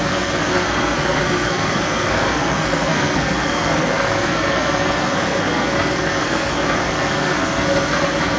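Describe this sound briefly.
PP baler twine extrusion and winding line running: godet rollers, drive motors and winders make a steady, even machine noise with a faint steady hum running through it.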